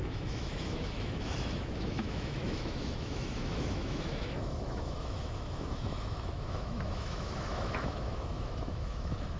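Steady wind rumble buffeting an action camera's microphone while wingfoiling at speed, with a hiss of water rushing and spraying past the board.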